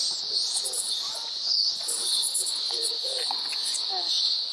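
A chorus of insects droning steadily at a high pitch, without a break.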